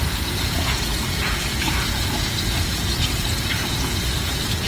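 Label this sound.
water tap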